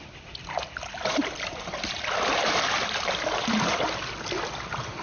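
Water sloshing and splashing around a person's legs as she wades through shallow river water, swelling for a couple of seconds in the middle and then fading.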